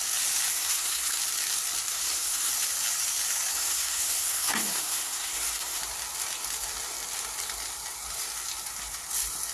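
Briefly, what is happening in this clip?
A whole fish in a wire grill basket, with corn, tomatoes and onions, sizzling faintly on the hot grates of a barbecue grill, a steady hiss with an occasional small pop.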